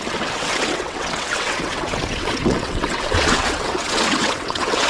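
Water sloshing and swishing steadily around legs in waders wading through shallow sea water.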